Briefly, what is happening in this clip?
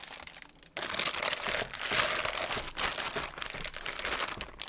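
Plastic and paper bags rustling and crinkling, with plastic food containers being handled, in irregular bursts.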